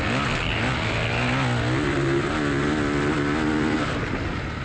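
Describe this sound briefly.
Several motocross dirt bikes racing, their engines revving up and down and overlapping, the pitch rising and falling many times.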